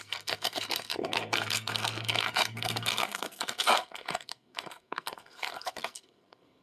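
Foil trading-card pack wrapper crinkling and tearing as it is ripped open by hand, with a sharp crackle about four seconds in. The crinkling stops abruptly about six seconds in.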